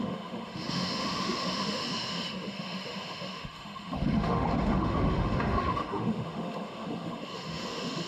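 Scuba diver breathing through a regulator, heard underwater: a hissing inhale, then a burst of bubbling exhaust, then another hissing inhale near the end.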